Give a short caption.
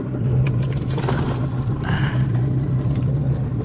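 Boat engine running steadily with a low hum while trolling.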